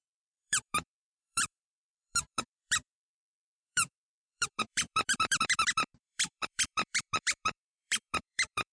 Sound effects > Objects / House appliances
TOYMisc-Samsung Galaxy Smartphone, MCU Dog Toy, Squeaking 01 Nicholas Judy TDC
A dog toy squeaking. Recorded at Five Below.